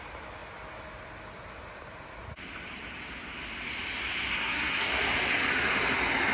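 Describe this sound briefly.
A yellow-and-blue electric commuter multiple unit passing along the tracks.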